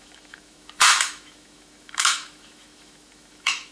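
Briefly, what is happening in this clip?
Sharp mechanical snaps of a Tokyo Marui H&K USP gas blowback airsoft pistol's hammer and decocking lever being worked by hand.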